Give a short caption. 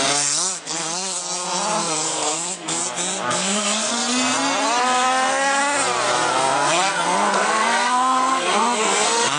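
Several quarter-scale RC race cars' small two-stroke gas engines running together, each one's pitch repeatedly climbing and dropping as the cars accelerate and lift off for the turns, overlapping one another.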